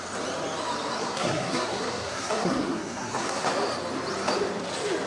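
RC stadium trucks running laps on a dirt track: a steady mix of motor whine and tyre noise, with several short rising and falling whines as the trucks speed up and slow down, and a few sharp knocks.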